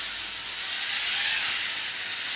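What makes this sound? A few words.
robot motor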